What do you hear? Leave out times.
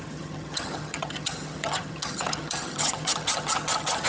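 Ratchet wrench clicking in quick runs as it tightens the rim lock nut on a dirt bike wheel.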